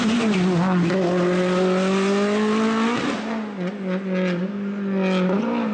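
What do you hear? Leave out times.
Racing car engines at full throttle on a hill-climb course. The revs climb and drop again and again through gear changes as the cars pass one after another.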